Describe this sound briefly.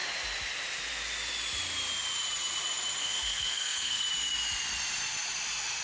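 Spanish Air Force EF-18 Hornet's twin General Electric F404 jet engines running on the ground: a steady high-pitched whine that drifts slowly lower in pitch.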